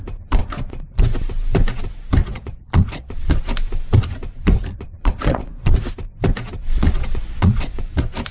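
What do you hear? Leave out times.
Wooden kick wheel turning under a potter's foot.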